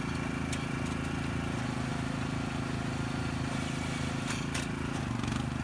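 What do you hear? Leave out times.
Murray riding lawn mower engine running steadily.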